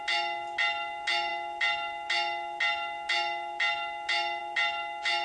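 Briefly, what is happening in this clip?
Church bells rung in a Maltese 'simulazzjoni' (simulation) peal.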